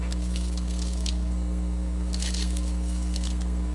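Plastic bag crinkling and rustling in two short bouts, the first near the start and the second past the middle, as emulsifying wax is scooped out with a spoon. A loud steady electrical hum runs underneath.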